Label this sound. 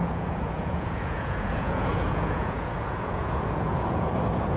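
wind and jet engines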